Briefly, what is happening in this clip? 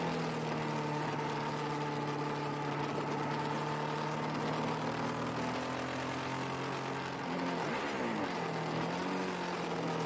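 Yamaha sport motorcycle's engine running on a track lap, its pitch climbing under acceleration and falling as it slows.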